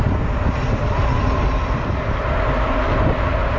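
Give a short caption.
Steady rumble of wind buffeting the microphone of a camera on a moving bicycle, mixed with tyre and road noise during a group ride on a paved road.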